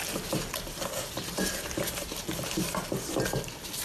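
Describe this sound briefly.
Gloved hands handling a whole soy-marinated raw chicken in a stainless-steel bowl: faint, irregular soft squelches and small ticks.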